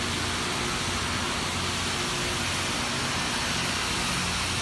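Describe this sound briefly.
Loram rail grinder train passing with its grinding stones working the rails.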